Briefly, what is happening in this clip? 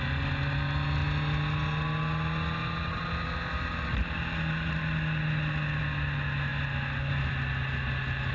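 Vehicle engine running steadily, heard on board while riding, its pitch rising and falling gently as speed changes.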